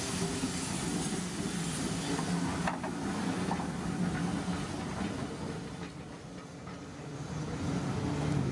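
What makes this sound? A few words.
train coaches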